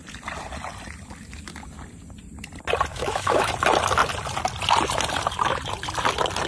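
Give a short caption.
Snails being rinsed in a wicker basket dipped in shallow lake water.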